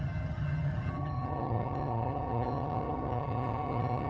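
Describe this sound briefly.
Union Pacific diesel freight locomotive sounding its air horn in a chord.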